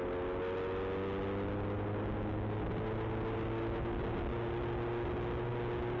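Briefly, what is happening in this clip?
Lambretta two-stroke scooter engine running on the road, with wind noise on the microphone.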